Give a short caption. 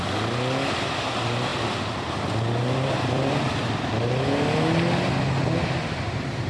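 Lifted pickup truck's engine revving hard through a mudhole, its pitch rising and falling again and again as the mud tires spin.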